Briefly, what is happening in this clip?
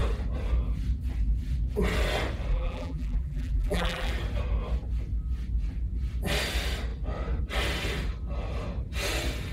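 A man breathing hard from exertion.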